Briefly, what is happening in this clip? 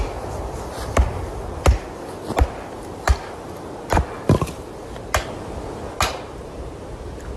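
Hatchet splitting firewood on a wooden chopping stump.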